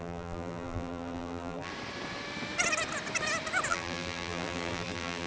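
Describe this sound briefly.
Helmet-camera ride on a Suzuki Bandit's inline-four motorcycle on a wet motorway: steady engine and wind noise, with hiss from tyres on the soaked road.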